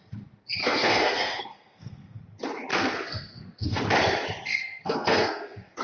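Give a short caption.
Squash rally.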